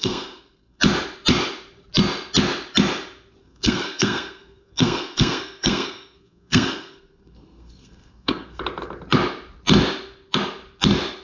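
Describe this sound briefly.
Hammer blows on metal, in quick runs of three to five strikes with short pauses, each strike leaving a brief ringing note. A part is being driven down into the rear differential's electromagnetic coupler assembly.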